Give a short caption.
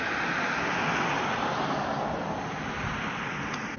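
Outdoor background noise: a steady rumble of distant vehicles, with wind buffeting the microphone.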